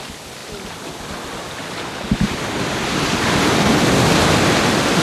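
Ocean surf: a wave breaks and washes up the beach, its rush swelling to the loudest point about four seconds in.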